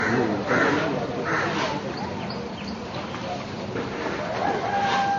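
Crows cawing, three harsh calls evenly spaced over the first two seconds, over a background murmur of voices. A brief steady whistle-like tone follows about five seconds in.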